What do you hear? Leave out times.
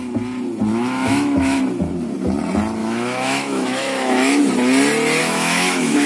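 Off-road Maruti Gypsy 4x4's engine revving, its pitch rising and falling again and again.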